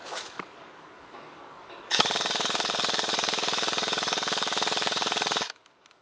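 Airsoft electric rifle (M4-style AEG) firing one long full-auto burst, a fast even rattle lasting about three and a half seconds. It starts about two seconds in and cuts off suddenly.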